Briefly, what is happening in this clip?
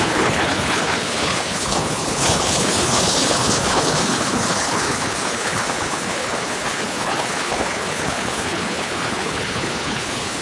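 Ocean surf breaking on a beach.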